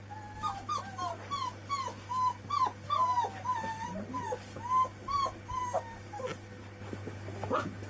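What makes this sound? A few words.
puppy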